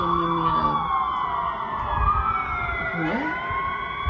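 Several sirens wailing together, their pitch slowly rising and falling and crossing over one another.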